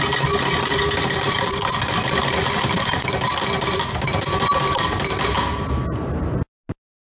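Coin-change machine paying out coins: a fast, continuous clatter of coins dropping into its metal tray, fading out near the end.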